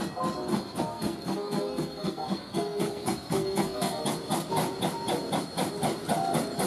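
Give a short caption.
Coal-fired narrow-gauge steam locomotive working, its exhaust chuffing in a quick, even rhythm, with steam hiss.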